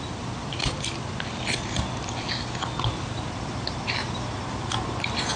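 Flexcut detail knife slicing into a basswood block, cuts and chips snapping off as a string of short, sharp clicks, the loudest about half a second in.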